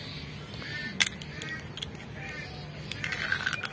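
Eggshell being pulled apart by hand over an enamel bowl of soaked soya chunks, the egg dropping in, with a few sharp clicks and taps of shell, the loudest about a second in. Short repeated calls sound faintly in the background.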